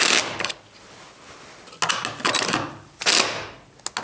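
Cordless DeWalt 20V impact driver driving screws into a small wooden backing strip, in two short bursts about three seconds apart, with sharp clicks in between.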